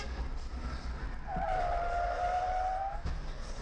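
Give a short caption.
Vehicle horn honking over a dashcam's engine and road rumble.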